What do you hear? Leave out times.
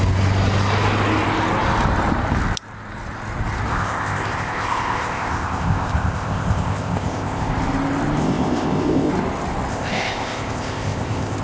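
Wind and road noise while riding a bicycle along a road, with the engines of passing cars rising and falling in pitch.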